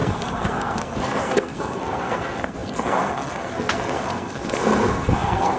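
Steady wind rushing over a worn camera's microphone while the camera moves, broken by a few sharp clicks.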